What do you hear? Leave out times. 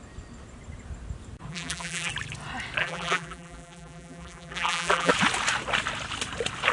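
Water splashing and sloshing as someone wades through a shallow muddy pool and pushes a woven bamboo fish trap down into it, in two bouts.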